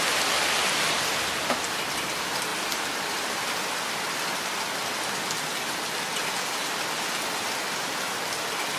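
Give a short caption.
Steady heavy rain falling in a forest, an even hiss of drops.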